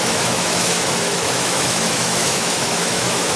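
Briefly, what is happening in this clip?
Veer Advance-812 TMT wire straightening and cutting machine running with a steady, loud rushing noise over a low hum.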